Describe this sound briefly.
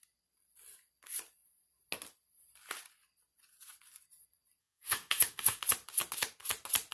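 A deck of oracle cards shuffled by hand in rapid, rhythmic strokes.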